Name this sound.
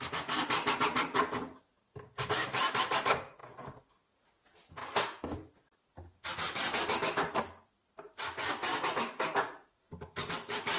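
cordless drill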